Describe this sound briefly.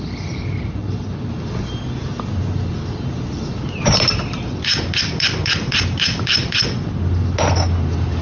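Stone knapping by pressure flaking.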